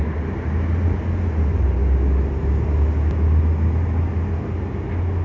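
Steady low rumble of street traffic, with a deep engine hum and no distinct passing vehicle.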